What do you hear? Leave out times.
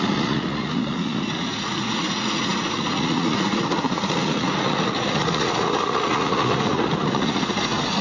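Loud, steady engine noise with a rapid low pulsing and a hiss above it.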